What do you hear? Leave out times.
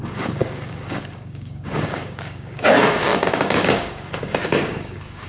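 Plastic bubble wrap rustling and crinkling as it is lifted, gathered up and bundled away by hand, in irregular bursts.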